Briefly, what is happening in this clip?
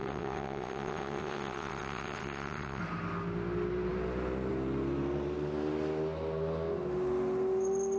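Ferrari V8 sports cars accelerating away one after another, among them a 360 Challenge Stradale with an aftermarket Capristo exhaust. Their engine notes climb and drop through gear changes.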